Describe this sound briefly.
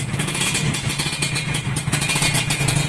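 Modenas Dinamik 120 underbone motorcycle kick-started.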